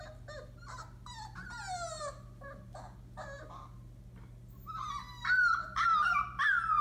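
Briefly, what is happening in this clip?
Young Entlebucher puppies, about four weeks old, whimpering and whining: a few faint high cries.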